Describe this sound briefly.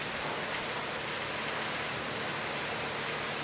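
Flexicon flexible screw conveyor and live-bottom hopper auger running and moving granular product: a steady rushing hiss with a faint hum.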